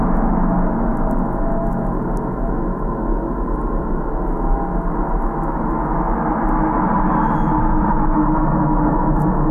Kaliekiai, Lithuania, traffic (electromagnetic layer)
highway traffic recorded with geophone and electromagnetic antenna
Utenos apskritis, Lietuva